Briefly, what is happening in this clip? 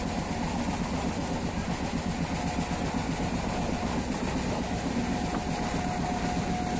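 Passenger train running at speed, heard from on board: a steady rumble and rattle of wheels on rails.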